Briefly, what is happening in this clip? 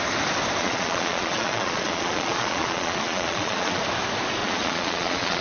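Shallow rocky mountain stream running over stones in small riffles: a steady, unbroken rush of water.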